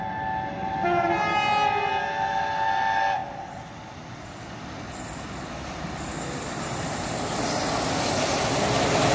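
Steam locomotive 60163 Tornado, an A1 Pacific, sounding a long whistle that cuts off about three seconds in. Then the rumble of the locomotive and its coaches coming closer, growing steadily louder.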